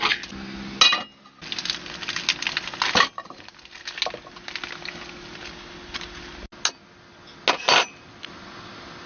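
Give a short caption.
Kitchen prep clatter: scattered clinks of a fork and utensils against a bowl and dishes.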